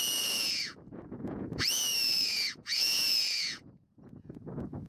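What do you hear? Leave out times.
Stainless-steel Tenterfield-type fox whistle blown in four very loud, shrill squealing calls.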